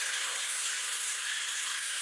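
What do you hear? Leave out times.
Gas-engine pressure washer running steadily, its small engine's hum under the hiss of the high-pressure water jet.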